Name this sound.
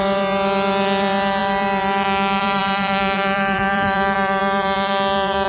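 ship horn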